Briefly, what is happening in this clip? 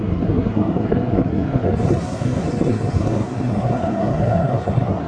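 SBB ICN (RABDe 500) electric tilting train running past, its wheels rumbling on the rails under a steady whine.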